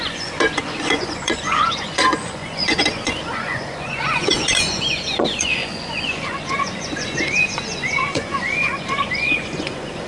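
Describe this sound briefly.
Cutlery and china clinking in a scatter of short sharp clicks, with birds chirping in the background.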